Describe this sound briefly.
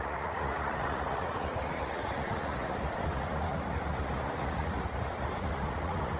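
Road traffic: cars passing on wet pavement, a steady hiss of tyres over low engine rumble.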